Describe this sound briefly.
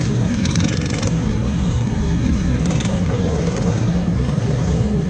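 Honda 500 ATV's single-cylinder engine running while riding, its pitch mostly steady.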